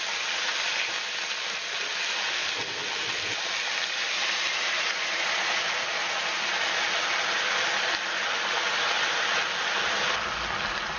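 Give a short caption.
Pork jowl slices sizzling steadily on a hot griddle pan.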